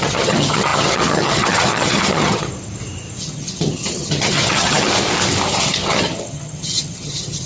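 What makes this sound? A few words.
gym chalk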